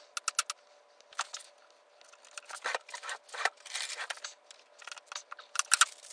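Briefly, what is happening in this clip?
Workshop handling noises: scattered clicks, taps and metal scrapes as a wooden blank and lathe chuck parts are handled.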